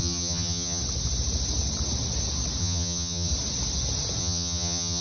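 A steady, unbroken high-pitched chorus of insects, most likely crickets.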